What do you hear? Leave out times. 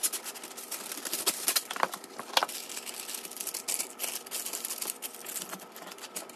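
A few sharp taps and scrapes of a block of butter being rubbed over a metal baking pan.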